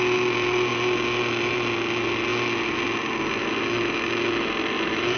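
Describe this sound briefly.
Electric blender motor running steadily, churning mango pieces with custard and fresh cream in its glass jug.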